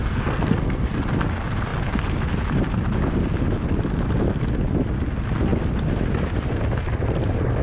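Heavy wind buffeting on a helmet-mounted camera's microphone during a fast descent, over a steady crunching rattle of bike tyres on loose gravel. No engine can be heard.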